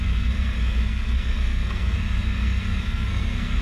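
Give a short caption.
Fendt 512 TurboShift tractor driving at steady road speed, heard from inside its cab: a continuous deep engine rumble.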